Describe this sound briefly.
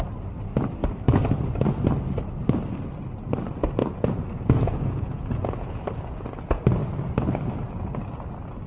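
Fireworks display: aerial shells going off in an irregular string of bangs, a few much louder booms among them, over a steady low rumble.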